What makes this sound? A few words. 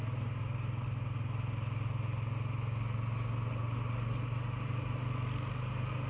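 motorcycle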